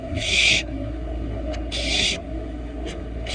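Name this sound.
barn owl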